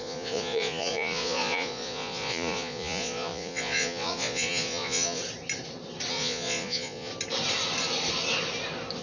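Metal fork clinking and scraping against a ceramic dinner plate as salad is speared from it: a scatter of small sharp clicks, the sharpest about two and a half seconds in.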